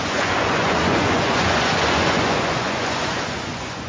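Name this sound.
waves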